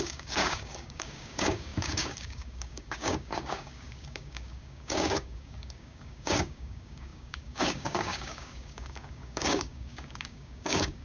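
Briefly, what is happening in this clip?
Slime being squeezed, kneaded and pressed by hand.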